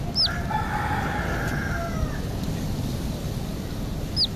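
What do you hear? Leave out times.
Country chicken chicks peeping: short, high, falling cheeps in quick runs.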